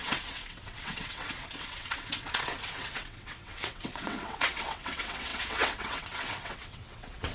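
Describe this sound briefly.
Packaging being handled and crinkled as a cookware set is unboxed: plastic wrapping rustling and a cardboard box being turned over, with a few light knocks of things set down on the table.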